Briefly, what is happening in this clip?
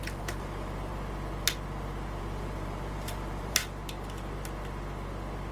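Lock pick working the pins of a Corbin 5-pin brass cabinet lock under tension.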